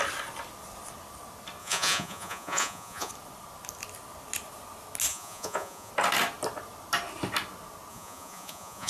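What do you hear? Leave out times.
Plastic K'nex connector pieces being handled, fitted together and set down on a wooden table: scattered sharp clicks and taps at irregular intervals, over a faint steady high hum.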